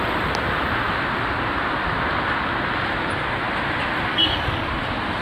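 Steady city street noise of cars and a light-rail tram passing on the road and tracks below. A brief high squeak about two-thirds of the way through is the loudest moment.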